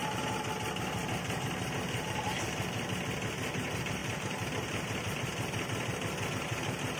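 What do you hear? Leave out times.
Rice husk and bran pulverizing mill running steadily under load, grinding bran into fine bekatul powder.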